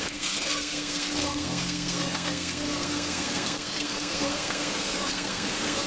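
Steady hiss of wind-driven heavy rain and storm wind, with a steady low hum underneath and a deeper hum for a couple of seconds about a second in.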